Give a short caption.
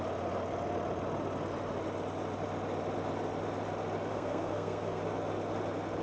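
Motorcycle engine running at a steady, even speed under a constant rushing noise of wind and road.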